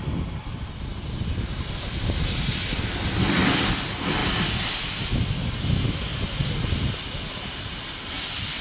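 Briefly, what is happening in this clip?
Steam hissing loudly from the open cylinder drain cocks of The Bug, a small 15-inch-gauge steam locomotive.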